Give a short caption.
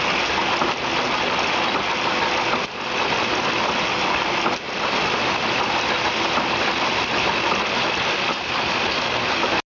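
Two-head twist-off (ROPP) capping machine for aluminium caps running.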